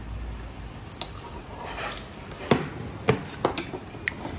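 Tableware clinking on a table: a handful of separate clicks and knocks of dishes and a metal spoon, the loudest about three seconds in.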